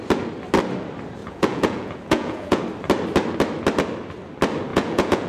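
Aerial fireworks bursting in a rapid, irregular series of sharp bangs, about three a second, each trailing off into a rumbling echo.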